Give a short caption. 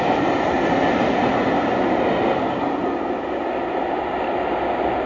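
Steam-hauled passenger train of coaches behind LNER A1 Pacific 60163 Tornado passing close by, its wheels clattering steadily over the rail joints. The locomotive drifts through on a shut regulator, so there is no exhaust beat, only running noise.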